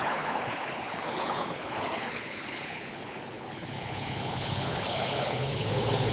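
Passing road traffic, with a vehicle's engine hum building from about halfway through and loudest near the end.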